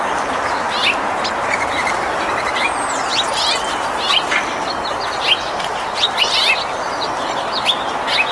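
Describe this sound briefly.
Small birds chirping in many short, high notes, mixed with soft clucking from a family of California quail feeding on seed, over a steady background hiss.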